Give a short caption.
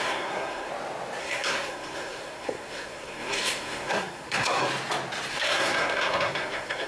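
A built-in kitchen oven opened and a metal baking tray of strudel pushed in onto its rack. A few small clicks and a soft rushing noise come first.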